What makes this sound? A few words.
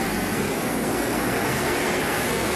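pit bike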